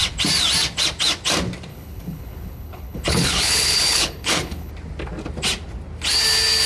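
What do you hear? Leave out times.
Power drill-driver driving screws to fix a sash window's bead back in place.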